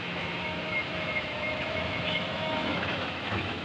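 Tata Signa four-axle tipper truck driving slowly past close by, its diesel engine running steadily.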